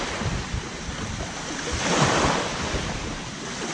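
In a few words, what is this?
waves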